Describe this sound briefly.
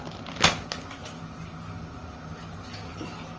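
Kitchen clatter: scattered knocks and clicks of dishes and cupboards being handled over a steady low hum.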